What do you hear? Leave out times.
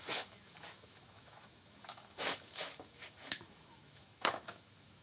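Scattered short rustles and taps from hands handling a plastic-covered box kite and thin sticks.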